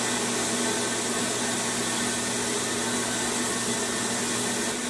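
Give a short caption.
Abrasive blast cabinet in use: a steady hiss of air and abrasive from the blast gun as it strips rust and old paint off a pressed-steel toy truck part.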